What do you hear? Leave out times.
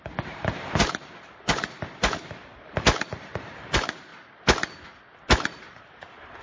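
Gunfire from a 3-gun competitor shooting through a stage: dozens of loud shots, some single and some in quick pairs, irregularly spaced with brief pauses, each with a short echo.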